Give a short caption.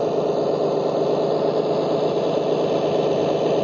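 Radio-controlled model trucks driving over gravel with a steady, engine-like mechanical running sound whose pitch slides up and down.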